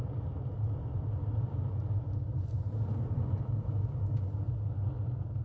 Opening up Woodburn door, flame whoosh building